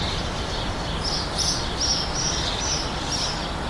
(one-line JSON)
{"title": "Rue Jean Fleuret, Bordeaux, France - The brutalist showpiece 02", "date": "2022-02-12 09:15:00", "description": "Mériadeck is the “post-apocalyptic” concrete district of Bordeaux.\nIt was built in the 1960’s, wiping out a former working-class neighborhood that had become unhealthy.\nIt is part of the major urban renewal programs carried out after the Second World War in France that embraced the concept of urban planning on raised concrete slabs from the 1950s", "latitude": "44.84", "longitude": "-0.58", "altitude": "18", "timezone": "Europe/Paris"}